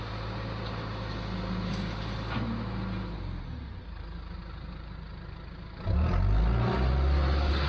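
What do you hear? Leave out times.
John Deere 310SE backhoe loader's diesel engine running under load as its front bucket pushes and spreads crushed recycled concrete.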